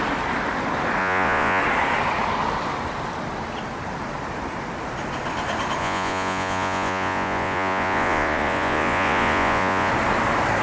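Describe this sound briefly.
Road traffic passing on a busy city street: a steady rush of tyre and engine noise that swells and fades as vehicles go by.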